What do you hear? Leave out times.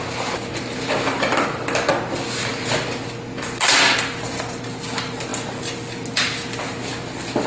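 Handling noise from assembling a photo softbox: rustling and light knocks as the rods are fitted into the speed ring and the softbox's corner pockets.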